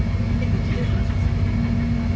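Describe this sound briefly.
Cabin running noise of an electric airport train in motion: a steady low rumble with several constant hums.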